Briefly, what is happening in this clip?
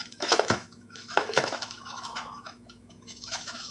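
Trading cards in plastic holders being worked out of a tightly packed box, with a run of irregular scraping and rustling strokes as they rub against one another.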